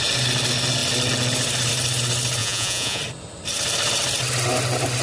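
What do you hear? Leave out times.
Wood lathe spinning a Kaizuka juniper vase blank while a hollowing tool cuts out the inside.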